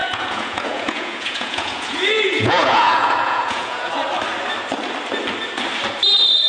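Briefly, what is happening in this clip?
A basketball bouncing repeatedly on a concrete court as it is dribbled in play, with short impacts throughout.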